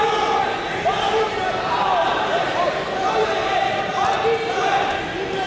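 People talking in a large, echoing gymnasium, with repeated bouncing thumps.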